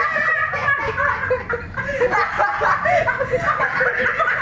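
Several people laughing loudly together, their voices overlapping.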